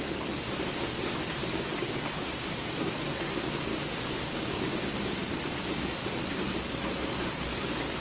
Soundscapes > Nature
Audio taken from thundershowers recorded from my condo's deck over a span of two days (6/30-7/1/25). The June recording had a mild thundershower with only one decent rumble of thunder and light rain. I used 7 1/2 minutes of that recording and I blended it in with a longer, and more eventful, thunderstorm taken the next day. That storm had a little more thunder, some wind driven rain, a few sounds of my rain soaked wind chimes. Recorded with a Zoom H-6 Essential recorder. Edited with AVS Audio software.